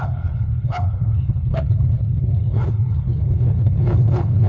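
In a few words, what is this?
animal calls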